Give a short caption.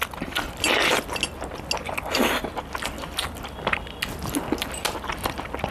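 A person eating chicken leg pieces in green masala with rice by hand, close to the microphone: chewing and biting, with many short wet clicks and smacks.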